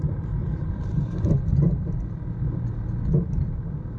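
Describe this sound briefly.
Car driving at a steady pace, heard from inside the cabin: a continuous low rumble of engine and road noise.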